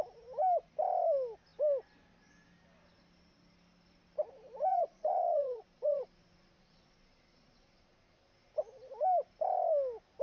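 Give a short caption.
Spotted dove cooing.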